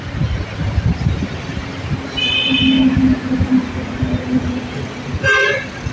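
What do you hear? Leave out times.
Wind buffeting the microphone throughout.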